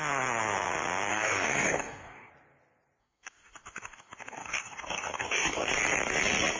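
Two wet fart sounds. The first is pitched and lasts about two seconds, its tone falling and wavering; after a short gap the second is a sputtering, crackling run of pops that builds for about four seconds.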